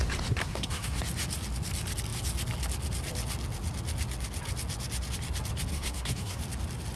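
Small brush scrubbing a bicycle rear derailleur's degreaser-soaked pulley wheels, a faint run of rapid back-and-forth strokes that works the grime off the jockey wheels.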